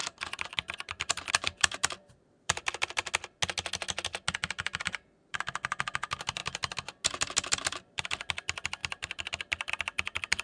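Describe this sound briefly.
Typing on a Motospeed CK101 tenkeyless mechanical keyboard with Otemu Red linear switches: fast runs of keystrokes in four bursts with short pauses between them. The bottom-out clack is a little deadened.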